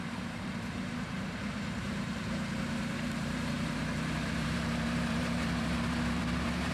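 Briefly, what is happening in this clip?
Early Porsche 911 Targa's air-cooled flat-six engine running as the car moves off slowly.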